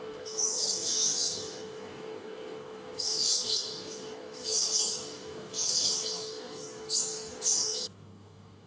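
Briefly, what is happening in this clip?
A series of high-pitched chirping calls in about six short bouts, over a steady low hum.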